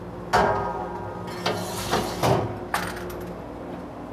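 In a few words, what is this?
baking tray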